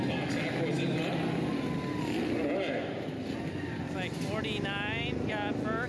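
Race motorcycles running at low speed, a steady low engine drone under the crowd's noise. A voice calls out from about three and a half seconds in.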